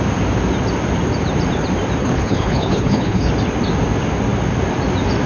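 Small birds chirping in many short, quick high notes over a steady low rushing background of wind or surf; the chirps thin out near the end.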